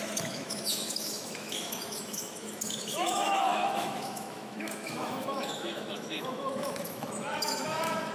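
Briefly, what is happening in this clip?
Indoor basketball game: a ball repeatedly bouncing on a wooden court amid short sharp knocks and thuds of play, with players' scattered shouts, all echoing in a large sports hall.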